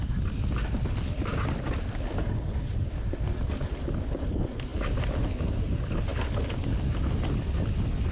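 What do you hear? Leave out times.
Steel hardtail mountain bike ridden along a dirt trail: steady wind buffeting on the action camera's microphone, with tyre noise and scattered clicks and rattles from the bike.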